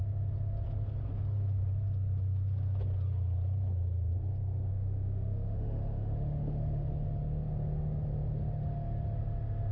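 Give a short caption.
Polaris General UTV's engine running steadily under way, its low drone shifting in pitch as the throttle changes, with a thinner high whine that comes and goes.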